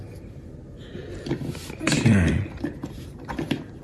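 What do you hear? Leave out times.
Light scattered plastic clicks and rubbing as the joints and parts of a small plastic transforming robot toy are moved and snapped into place by hand.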